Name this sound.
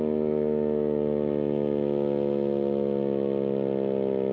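warning siren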